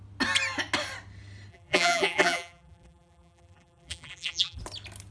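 Parrotlet imitating a cough: two loud fake coughs about a second and a half apart, followed near the end by a few short chirps and clicks.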